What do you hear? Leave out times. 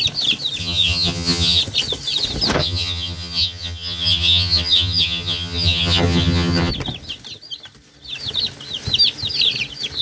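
A flock of young chickens peeping continuously while pecking at food.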